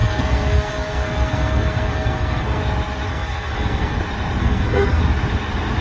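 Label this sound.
crane engine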